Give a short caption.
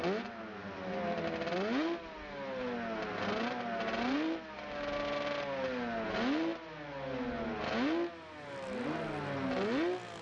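Small single-cylinder four-stroke pit bike engines revving hard.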